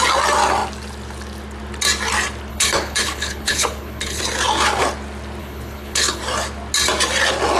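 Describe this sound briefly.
A metal spoon stirring raw chicken pieces into an onion and masala mix in a pot.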